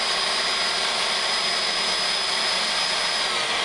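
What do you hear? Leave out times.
Electric blender running loud and steady with a high whine, chopping and blending a chunky mix of oil, chopped celery and green onion into sauce.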